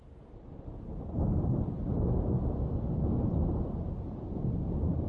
relámpago lightning lluvia rain
había una tormenta eléctrica por mi casa y de los varios audios que grabe uno es este
rayo, rumble, strike, thunder, weather